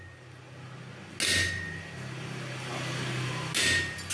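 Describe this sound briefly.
A 3 kW electric power hammer striking a red-hot steel bar on its die, each blow a sharp metallic clang with a short ring.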